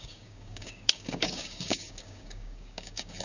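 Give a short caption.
Cardboard being handled and cut with scissors: an irregular string of sharp snips, taps and scrapes as the scissors cut through the cardboard and the cardboard and a metal ruler are moved and knocked on the table.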